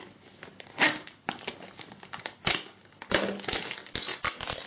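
Clear plastic parts bag crinkling and tearing as it is cut with a knife and pulled open by hand, in a series of sharp rustles and rips.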